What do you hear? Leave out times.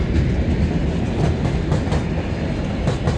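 Subway car running, heard from inside the car: a steady rumble with a continuous clickety-clack of the wheels over the rails.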